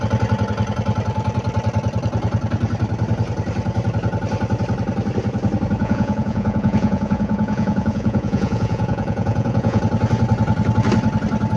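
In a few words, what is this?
boat engine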